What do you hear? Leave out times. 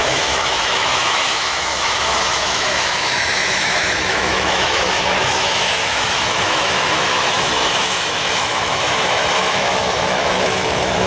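Lockheed C-130 Hercules' four turboprop engines and propellers running loud and steady as the aircraft rolls along the runway after landing.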